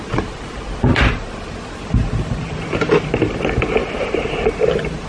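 Handling noise as a thick crocheted cowl is moved about close to the microphone: a sharp knock about half a second in, softer knocks, and light scattered clicks and rustling.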